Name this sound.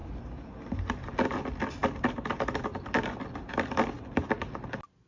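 cat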